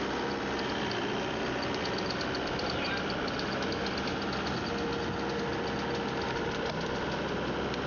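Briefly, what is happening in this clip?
Skid steer's diesel engine running steadily.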